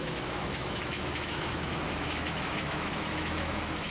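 Welding arc crackling and hissing steadily as a bead is laid on a steel plate, over a steady low hum.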